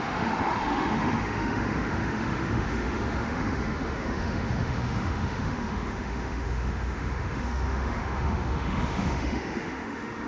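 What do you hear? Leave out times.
Road traffic.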